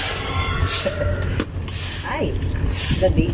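Horses chewing leafy branches, with repeated crisp crunching.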